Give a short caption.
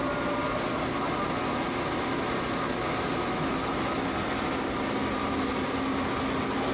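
Amera Seiki TC-2L CNC lathe running under program with its spindle turning.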